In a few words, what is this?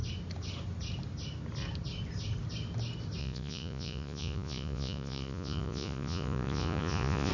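chirping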